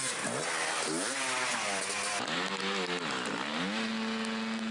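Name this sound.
dirt bike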